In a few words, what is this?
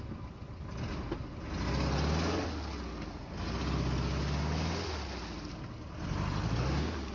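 car engine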